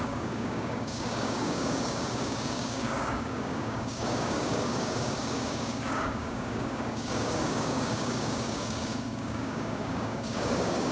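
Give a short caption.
Hot-water extraction carpet-cleaning wand working the carpet.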